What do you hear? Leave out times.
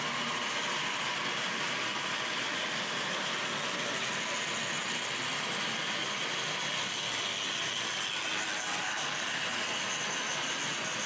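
OO-gauge model trains running on the layout.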